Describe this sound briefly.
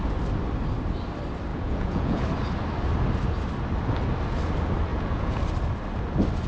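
Outdoor street ambience: a steady low rumble with a few faint ticks scattered through it.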